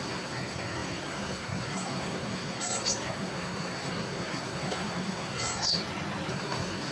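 Small bird chirping: a quick cluster of short high chirps about three seconds in and a louder chirp falling in pitch just before six seconds, over a low steady background hum.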